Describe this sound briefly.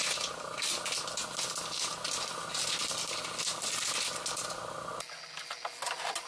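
Packaging being handled: irregular rustling, crinkling and clicking as tape and plastic wrapping are pulled off a 3D printer.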